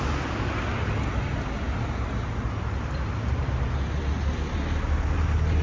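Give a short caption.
Road traffic noise from slow, congested city traffic: a steady rumble of engines and tyres.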